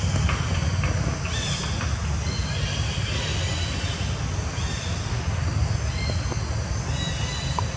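Outdoor ambience: a steady low rumble under high calls that start and stop every second or so.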